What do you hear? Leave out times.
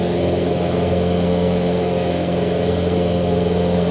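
Van's RV light aircraft's piston engine and propeller running steadily in cruise, heard from inside the cockpit as an even drone.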